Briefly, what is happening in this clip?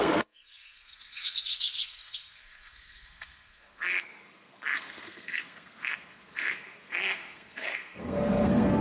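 A full-size train of vintage passenger coaches rolling past, its wheels clattering over the rail joints in a dense, steady din.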